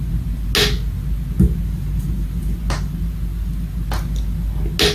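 A small tactile push button on a breadboard clicking as it is pressed several times, with a close pair of clicks near the end, over a steady low hum.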